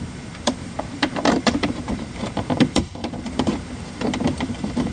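Irregular small clicks and rustles of wiring and plastic trim being handled as wires are fed up the A-pillar into a gauge pod, with one sharper click about three seconds in.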